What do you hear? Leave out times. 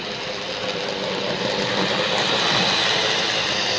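Model train running along the layout's track: a steady whirring rattle of the small motor and the wheels on the rails.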